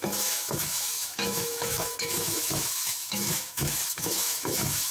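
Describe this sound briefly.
Vermicelli toasting in hot oil and ghee in a non-stick pot, sizzling steadily while a wooden spatula stirs it.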